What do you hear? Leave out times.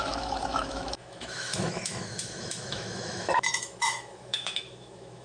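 Kitchen sounds of making porridge.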